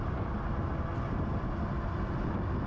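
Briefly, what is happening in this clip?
Steady wind and road rush on a moving camera riding among a group of electric bikes, heavy in the low end, with faint whines that rise and fall.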